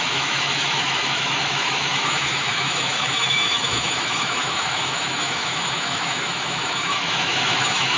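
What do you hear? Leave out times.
Large vertical band saw ripping a meranti plank: a steady run of blade through hardwood, its tone shifting several times as the board is pushed through the cut.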